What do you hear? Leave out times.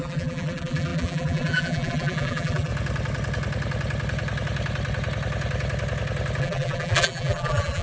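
Kubota RT140 walking tractor's single-cylinder diesel engine running steadily under load as it pulls a plough through dry soil.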